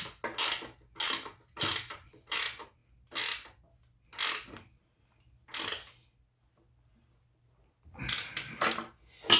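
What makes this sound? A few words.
ratchet wrench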